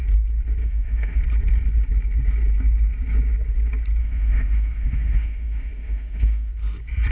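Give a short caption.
Bicycle ridden over a snowy path: wind buffeting the handlebar camera's microphone, with tyre noise and rattles.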